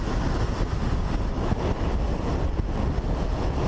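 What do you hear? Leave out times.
Wind blasting over the microphone of a longboarder riding downhill fast, mixed with the rumble of longboard wheels on asphalt.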